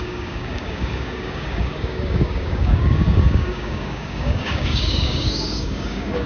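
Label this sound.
traffic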